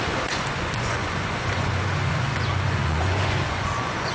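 A pitched baseball smacks into the catcher's mitt once with a sharp pop, about half a second in. A low, steady hum follows for a couple of seconds.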